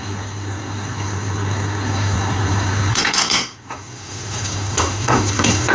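A metal spoon clinking and scraping on a china plate as sugar and cocoa powder are mixed together. There is a cluster of clicks about three seconds in and a few more near the end, over a faint steady hiss from the stove where butter is melting in a saucepan.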